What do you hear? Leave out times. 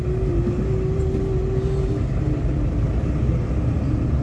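Steady low rumble of road traffic and wind, heard while riding in slow city traffic, with a held engine drone that wavers slightly in pitch.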